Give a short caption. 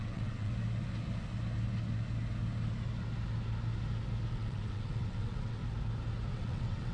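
Claas Tucano combine harvester and a tractor running side by side with a steady low engine drone, slowly growing louder, as the combine unloads grain into the tractor's trailer on the move.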